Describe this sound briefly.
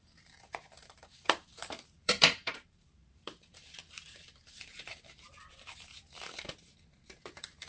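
Card-backed plastic blister pack being torn and peeled open by hand.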